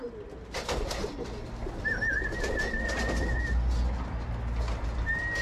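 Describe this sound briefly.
Racing pigeons cooing at the loft over a steady low rumble.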